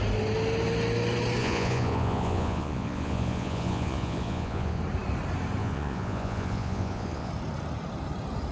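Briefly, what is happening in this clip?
Road traffic driving past on a busy street.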